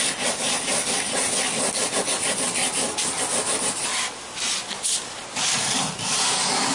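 Acrylic paint marker tip scratching over paper in quick repeated strokes, a dense scribbling. It breaks off briefly just after halfway with one sharp tick, then resumes as a smoother rub.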